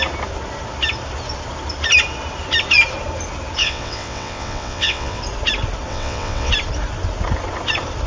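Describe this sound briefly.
Campo flicker calling: several quick runs of sharp, high notes, with pauses between the runs.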